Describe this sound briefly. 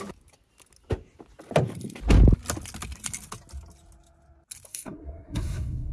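Car keys jangling and small clicks of handling inside a car cabin.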